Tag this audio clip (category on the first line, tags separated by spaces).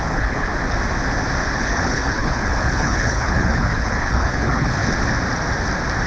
Soundscapes > Nature
field-recording phenological-recording nature raspberry-pi Dendrophone modified-soundscape artistic-intervention alice-holt-forest natural-soundscape sound-installation weather-data soundscape data-to-sound